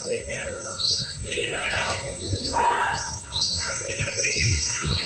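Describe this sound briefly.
Birds calling.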